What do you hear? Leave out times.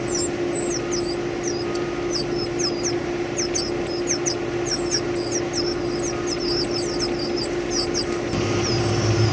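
Northern cardinal nestlings begging for food.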